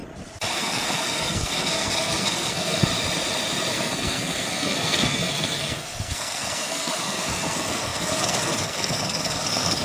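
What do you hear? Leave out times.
Wood lathe running while a turning tool cuts into the spinning wood, a steady whirring hum with a scraping cut.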